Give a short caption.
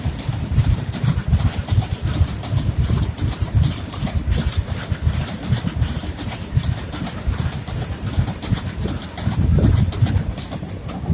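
Loaded goods wagons of an electric freight train rolling past close by.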